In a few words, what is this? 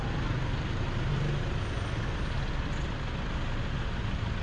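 traffic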